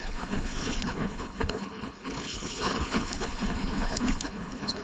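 Gusty wind and sea noise around an open fishing boat while a conventional casting reel is cranked against a hooked fish, with a few sharp clicks near the end.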